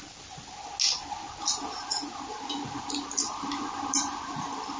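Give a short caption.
Small plastic Lego bricks clicking as they are handled and pressed together.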